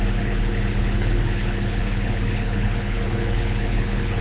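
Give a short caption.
Steady background hum with a constant hiss, holding several fixed low tones and staying level throughout, like a fan or appliance motor running.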